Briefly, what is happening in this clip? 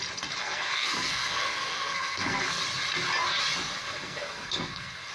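Ground onion, garlic, ginger, tomato and green chilli paste sizzling in hot ghee in a pot.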